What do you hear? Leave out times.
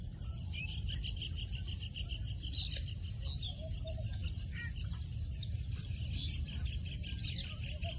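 Insects droning steadily at a high pitch, with birds calling over them: a long trilled series.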